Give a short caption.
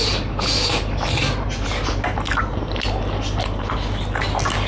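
Close-miked eating sounds: chewing and mouth clicks, with soft squishes as fingers mix rice and fried vegetables on a plate.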